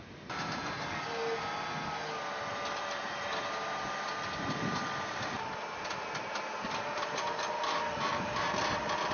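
Volvo G930 motor grader working close by: a steady mechanical whine from the machine, shifting in pitch about halfway, with a rapid crackle of soil and stones under the blade in the second half. The sound starts abruptly about half a second in and cuts off just before the end.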